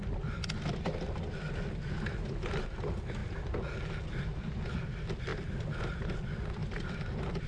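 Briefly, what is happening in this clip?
Wind rushing over the microphone of a cyclocross bike rider's camera, with clicks and rattles from the bike being ridden over rough ground.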